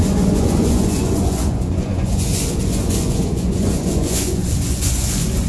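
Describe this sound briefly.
Handling noises from outdoor food preparation: a few sharp knocks.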